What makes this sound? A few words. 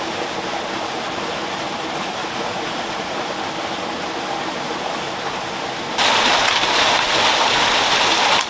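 stream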